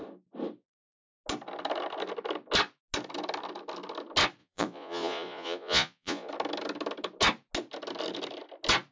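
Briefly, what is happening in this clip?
Small magnetic balls clicking and clattering as they snap together and sheets of them are laid down, in separate bursts with short silences between.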